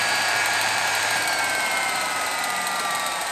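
GTD-350 gas turbine engine spinning down unlit after a start attempt that did not catch: a rushing hiss with a whine that falls slowly in pitch as the rotor slows.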